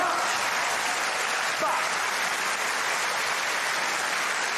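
A large live audience applauding, with laughter mixed in: a steady, even wash of clapping after a punchline.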